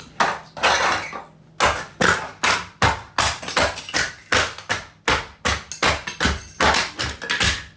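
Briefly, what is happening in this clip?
Cofra steel-toe rubber boots stomping a hard orange plastic toy on a tiled floor: sharp cracks and crunches of plastic breaking, with fragments clattering on the tiles. The stomps come in rapid runs with short pauses between.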